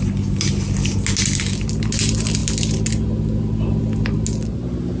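Soft crackling and crinkling as a baked, cream-cheese-stuffed bagel bite is squeezed and torn open in gloved hands, loudest between about one and two seconds in, over a low steady hum. A short tick near the end.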